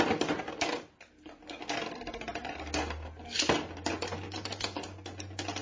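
Beyblade spinning tops ripcord-launched into a plastic stadium, one at the start and another about three and a half seconds in, then spinning, scraping and knocking into each other with fast clicking and rattling. A low steady hum joins about halfway through.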